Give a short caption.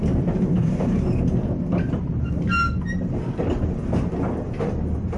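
Running sound inside a JR 485 series (3000 subseries) electric train's motor car: a steady low rumble of the train on the move, with frequent irregular clicks and clacks of the wheels over the track.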